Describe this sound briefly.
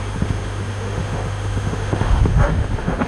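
Classroom room noise.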